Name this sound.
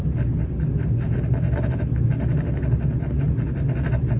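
pencil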